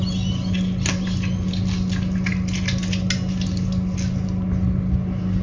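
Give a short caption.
Half a lemon squeezed by hand over a fish in a baking dish: juice dripping and the fruit squelching, heard as a scattered run of small wet ticks and pats over a steady low hum.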